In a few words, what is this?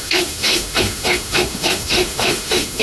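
spoon on pot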